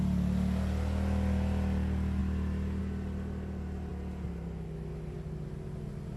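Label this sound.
UTV engine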